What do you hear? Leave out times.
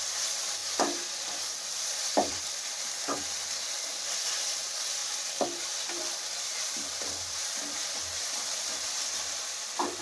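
Ginger-garlic paste frying with sautéed onions in a metal kadai.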